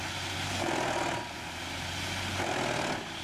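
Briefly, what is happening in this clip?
Truck-mounted wood chipper running under load, chewing through logs fed into its toothed feed rollers by the crane.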